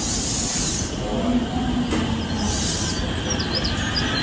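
JR West suburban electric train pulling out of the station, its motors whining in several rising tones as it gathers speed, over a steady hiss of background noise.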